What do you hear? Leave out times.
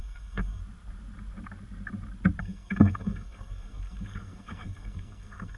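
Wind rumbling on the microphone and small waves lapping against a kayak hull, with scattered knocks of gear being handled on the deck.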